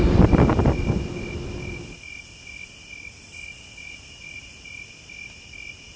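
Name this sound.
boat, insects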